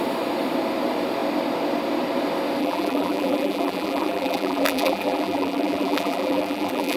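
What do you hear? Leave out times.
TIG welding arc from an Eastwood TIG 200 DC welder, brazing silicon bronze wire over a radiator port.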